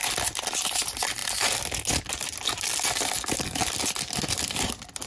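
Foil wrapper of a Topps Baseball trading-card pack crinkling and tearing as it is ripped open, a dense run of crackles that dies away near the end.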